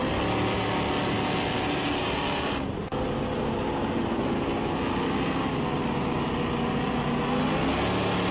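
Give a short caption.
Engines of two offshore racing powerboats running at high speed, their pitch rising and falling, over a steady rush of water and wind. The sound shifts abruptly a few times.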